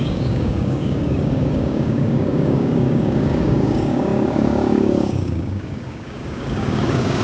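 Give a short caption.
Street traffic of motorcycles and motorized tricycles, their small engines making a steady drone.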